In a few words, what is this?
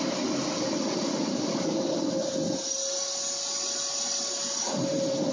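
shop vacuum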